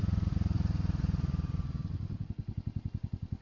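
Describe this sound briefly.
Motorcycle riding at highway speed, its engine running under load with wind rushing over the microphone. Later the sound drops to a quieter motorcycle engine idling with an even pulse.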